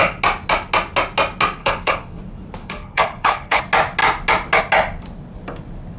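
Hammer tapping a wood chisel lightly and quickly, about four taps a second, in two runs of about two seconds with a short pause between, with a thin high ring on the second run. The chisel is cutting the shallow recess for a mortise lockset's faceplate into the door edge, kept gentle so the edge doesn't split.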